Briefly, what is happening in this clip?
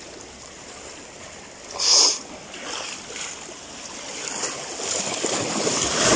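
Sea waves washing against a rocky shore, with wind on the microphone.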